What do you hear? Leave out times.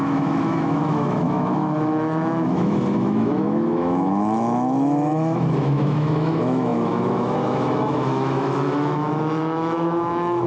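Several jokkis (everyman-class) autocross cars' engines revving hard on a wet dirt corner, many engine notes overlapping and rising and falling as the drivers work the throttle.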